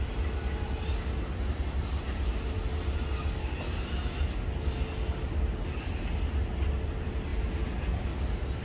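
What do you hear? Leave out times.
A long Indian Railways goods train's wagons rolling past at close range.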